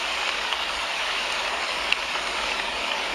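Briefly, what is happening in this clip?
Steady rain falling on a car's windshield, with a few brief louder drop taps standing out.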